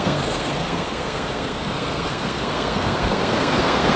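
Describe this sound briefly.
Ocean surf washing against the boulders of a rock jetty, with wind gusting on the microphone.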